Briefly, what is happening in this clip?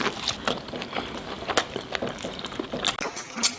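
Two people eating fried chicken wings close to the microphone, chewing and pulling meat off the bones, heard as a steady run of irregular sharp clicks.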